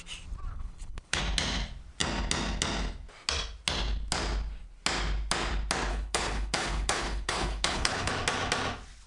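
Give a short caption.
A flat steel file rasps in quick strokes across a small hardwood butterfly key clamped in a vise.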